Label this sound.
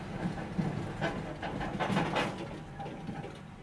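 tractor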